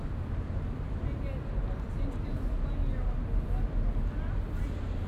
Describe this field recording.
traffic in the morning time at a busy crossing downtown, soundmap international, social ambiences/ listen to the people - in & outdoor nearfield recordings